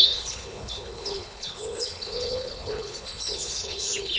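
Forest birds chirping and trilling, busiest in the first half-second, over a low note repeating about twice a second.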